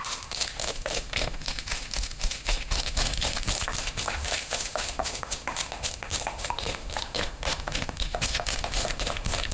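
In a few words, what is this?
spray bottle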